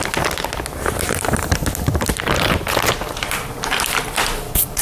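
Plastic bag of shredded cheese crinkling as it is handled, a quick run of irregular crackles.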